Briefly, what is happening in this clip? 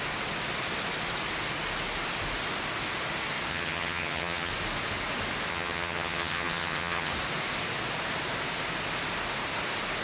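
Steady rushing of flowing water, an even unbroken wash of sound.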